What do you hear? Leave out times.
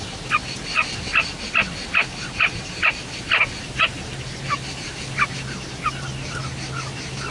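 A quail calling.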